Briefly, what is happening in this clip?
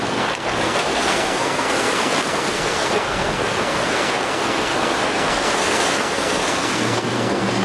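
Rough surf and churning wake water rushing steadily, with wind on the microphone. Boat outboard engines run low under the water noise.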